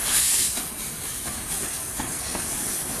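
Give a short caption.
LNER Peppercorn A1 steam locomotive 60163 Tornado hissing steam steadily over a low rumble.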